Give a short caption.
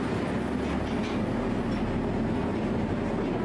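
Small mine train running steadily along narrow-gauge rails through a rock tunnel, with continuous running noise from its wheels and track.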